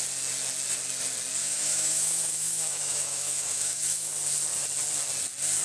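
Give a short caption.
Kawasaki TJ45 two-stroke brush cutter engine running at high speed while cutting overgrown grass. Its pitch dips and recovers over and over as the cutting head bites into the grass.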